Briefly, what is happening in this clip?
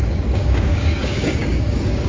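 Double-stack intermodal container train passing close at speed: a steady rumble of the container well cars' wheels on the rails, with scattered clicks.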